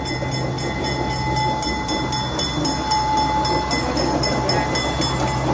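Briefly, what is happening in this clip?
East Broad Top diesel locomotive M-7 running as it passes at close range pulling open cars, with the steady drone of its engine and the wheels clicking over the rail joints.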